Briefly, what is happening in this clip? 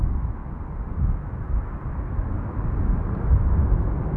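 Airbus A330-300 freighter's Rolls-Royce Trent 700 jet engines at climb thrust just after takeoff, heard as a deep, steady rumbling roar from the climbing airliner.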